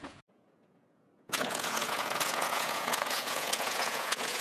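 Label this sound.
waffle cones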